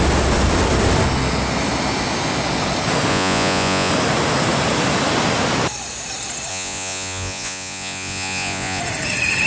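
Rushing stream water, a loud steady wash, dropping abruptly about five and a half seconds in to the quieter flow of a slow creek.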